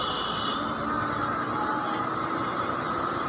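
Bus engine and road noise heard from inside the moving bus: a steady, even running sound with a held whine through it.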